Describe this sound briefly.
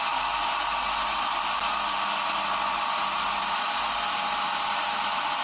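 Electric heat gun running with a steady blowing hiss.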